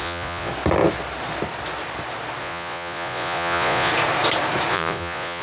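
Workbench handling sounds: short knocks and rustles about a second in and twice near the end, as monofilament shock leader is drawn off its spool and the spool and pliers are handled on the wooden bench, over a steady low hiss.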